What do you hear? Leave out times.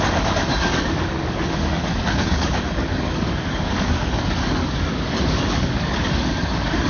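Covered grain hopper cars of a freight train rolling past close by: a loud, steady rumble with the clickety-clack of wheels over the rail joints.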